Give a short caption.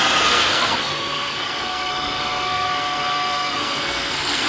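JASHEN V16 cordless stick vacuum running over a hard floor, sucking up dirt.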